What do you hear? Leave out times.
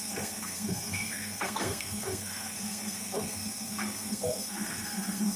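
Manual glass-bottle rinsing machine running: a steady hiss from its spray nozzles over a low hum, with frequent irregular clinks and knocks of glass bottles being set onto and lifted off the nozzles.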